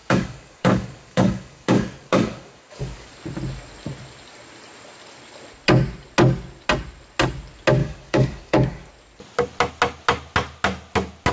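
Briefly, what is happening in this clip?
Hammer nailing rough-sawn wooden planks to a frame.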